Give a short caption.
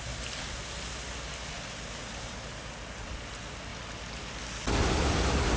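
Wind on the microphone and a low rumble across open water.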